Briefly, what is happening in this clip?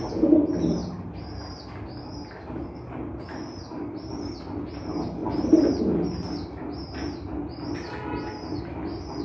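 Pigeon squabs begging while an adult pigeon feeds them beak-to-beak.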